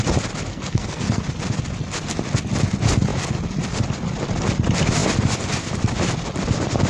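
Bicycle clattering over a bumpy dirt road: frequent irregular knocks and rattles over a low rumble.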